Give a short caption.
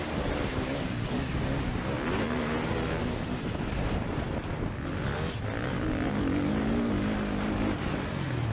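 Motocross bike engine heard close up from the rider, revving up and dropping back again and again as the rider accelerates out of corners and shifts, with other bikes on the track.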